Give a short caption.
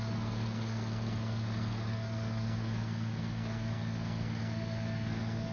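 Heavy railway machinery running.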